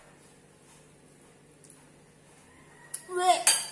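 A woman gives one short, loud, strained vocal cry near the end, a choked cough-like outburst while eating.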